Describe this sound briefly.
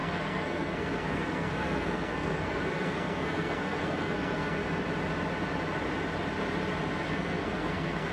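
Potato fries deep-frying in a large vat of hot oil: a steady, even sizzle.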